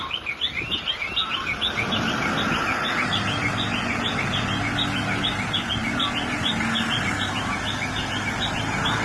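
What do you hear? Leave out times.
Diesel engine of an ACE hydra pick-and-carry crane running as the crane drives.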